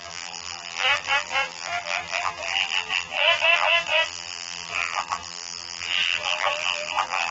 青蛙ㄚ 婆的家, Taomi Ln., Puli Township - Frogs chirping
Frogs chirping, Small ecological pool
Zoom H2n MS+XY